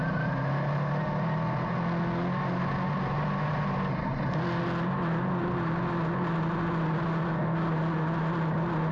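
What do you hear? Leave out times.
Dirt modified race car's engine heard from inside the cockpit, running hard on a lap.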